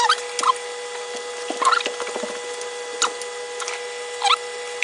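Allen key tightening the mounting screws of an electric motor: a few short squeaks of metal turning on metal among light scattered clicks, over a faint steady hum.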